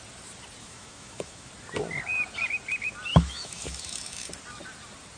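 A bird calls in a quick run of about six short notes, and a single sharp thump sounds about three seconds in.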